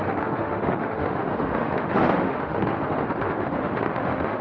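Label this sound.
wind noise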